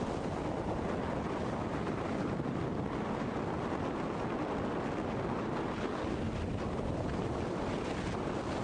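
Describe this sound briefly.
Motorboat running under way with heavy wind noise on the microphone: a loud, even rush of noise with no clear engine note.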